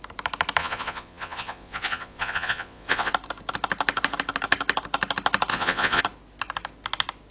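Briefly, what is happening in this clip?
Typing on a Monsgeek MG75 mechanical keyboard with SP-Star Luminous Cyber switches relubed with 205g0 grease, on its stock plate and stock stabilizers: keys clacking in fast runs.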